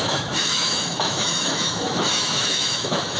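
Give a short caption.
Passenger train running on the rails, heard from inside a moving coach.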